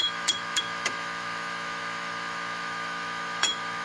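Sharp metallic taps of the back of a pair of diagonal cutters on a steel cotter pin, driving a reused pin through a castle nut on the axle shaft. There are four quick taps in the first second and two more near the end, over a steady hum.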